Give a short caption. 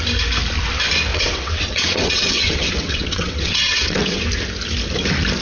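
Washbasin tap running onto rubber-gloved hands and splashing into the basin, with a few sharp clinks and scrapes of metal at the drain as a wire hook is worked in it.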